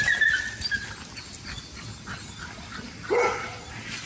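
A retriever dog whining in a high, drawn-out tone for about a second, then giving one short bark about three seconds in.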